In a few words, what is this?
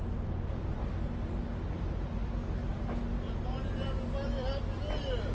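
train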